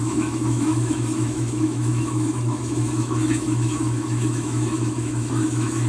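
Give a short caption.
TCL TWF75-P60 front-load inverter washing machine tumbling a wet bedding load, with water rushing and sloshing in the drum over a steady low hum.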